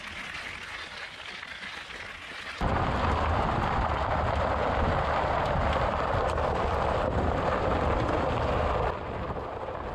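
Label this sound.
tyres on gravel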